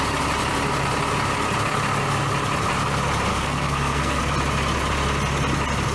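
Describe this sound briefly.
Caterpillar 3126 inline-six turbo diesel of a Sterling LT7501 dump truck idling steadily, with no revving.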